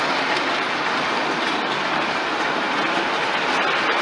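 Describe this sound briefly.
A long rake of OO gauge model freight wagons rolling past on the track, giving a steady rattling clatter of small wheels on the rails.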